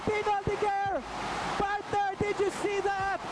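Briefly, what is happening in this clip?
Basketball arena crowd roaring and cheering a made shot and foul, with a commentator's voice shouting excitedly over it, from an old TV broadcast.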